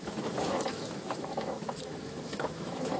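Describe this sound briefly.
A 4x4's engine running steadily at low revs as it crawls over rough ground, with frequent knocks and rattles from the vehicle over the top.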